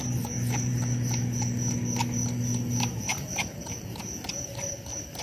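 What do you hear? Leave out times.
Baby macaque sucking milk from a feeding bottle: soft, irregular clicks, over a steady high insect trill.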